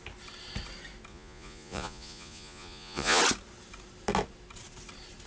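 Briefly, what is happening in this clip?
Plastic shrink wrap being torn and crinkled off a Panini Pantheon football card box.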